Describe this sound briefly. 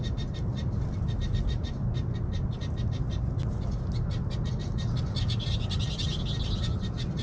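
Outdoor ambience.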